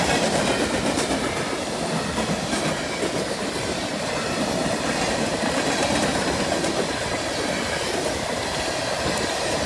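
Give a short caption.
Empty coal cars of a long freight train rolling past, a steady rumble and clickety-clack of steel wheels on the rails, swelling and easing slightly as the cars go by.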